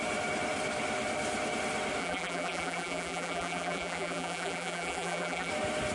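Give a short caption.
CNC lathe running, its spindle turning a metal mould part while a turret-mounted tool cuts it under coolant: a steady machine hum and whine with several steady tones.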